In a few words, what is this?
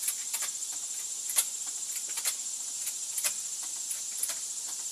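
jack stand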